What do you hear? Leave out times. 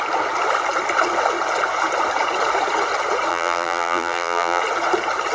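Shallow river water running over stones: a steady, even rush of flowing water.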